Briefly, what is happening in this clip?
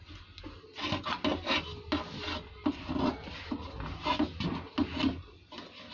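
Hand kneading and mashing a soft mawa and maida dough in a steel paraat: irregular rubbing and pressing with many short knocks against the metal plate.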